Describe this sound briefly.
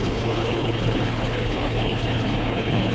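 Cotton candy machine running: its electric motor spinning the head at speed, a steady drone with a low hum.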